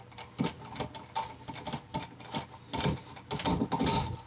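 Hand screwdriver turning a screw on a wall receptacle being fastened into its electrical box: a run of irregular light clicks and scrapes, several a second, the loudest about four seconds in.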